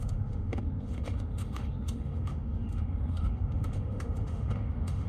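Hard, decades-old pressed candy tablets being crunched and chewed: irregular sharp clicks and crackles over a steady low rumble.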